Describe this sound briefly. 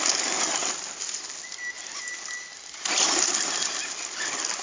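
Electric RC monster truck (HSP Brontosaurus on a 7.4 V LiPo) driving on loose gravel, its tyres spinning and spraying gravel as the power is feathered on and off.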